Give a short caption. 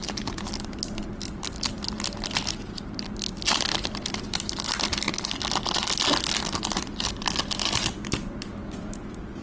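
A Pokémon Evolving Skies booster pack's foil wrapper being torn open by hand, crinkling and crackling.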